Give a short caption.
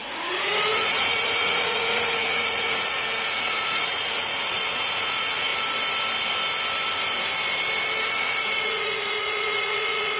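Buildskill 13 mm impact drill drilling into a concrete wall: a steady motor whine over the noise of the bit cutting.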